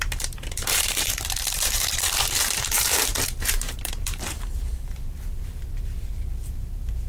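A baseball-card jumbo pack's wrapper being torn open and crinkled, from about half a second in until about four and a half seconds in, loudest near the middle. After that come only faint rustles as the cards are handled.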